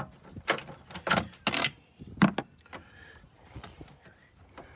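Handling of wiring and plastic connectors in a car's engine bay: a string of short knocks, clicks and scrapes as a sensor lead is pulled and moved about.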